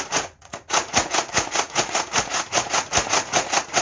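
Nerf Quick 16 blaster slam-fired empty: the priming handle is pumped rapidly back and forth with the trigger held, making a fast run of sharp plastic clacks, about five a second, after a few clacks and a short pause at the start.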